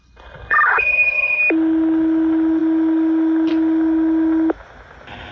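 Fire dispatch radio sending alert tones: a brief data-burst chirp about half a second in, then a two-tone page, a high steady tone for just under a second followed by a lower steady tone for about three seconds that cuts off suddenly. Such tones page out the fire company ahead of a spoken dispatch.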